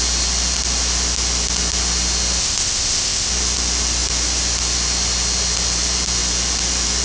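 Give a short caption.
Recording noise only: a steady low electrical hum and a high hiss.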